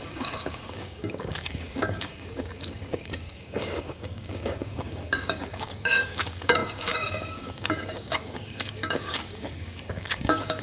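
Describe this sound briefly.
Metal spoon and fork clinking and scraping on a ceramic plate, many sharp clinks, as the last scraps of fried noodles are gathered off a nearly empty plate.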